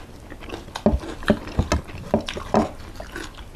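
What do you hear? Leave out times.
Close-up eating sounds: chewing and crunching of food, with scattered sharp clicks of a spoon and fingers on plates.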